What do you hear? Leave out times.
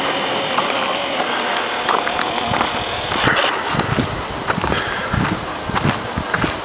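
A person's footsteps walking, a string of light, irregular taps and scuffs over a faint steady hiss.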